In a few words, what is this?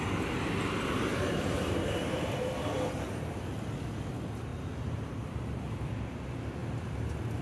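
road traffic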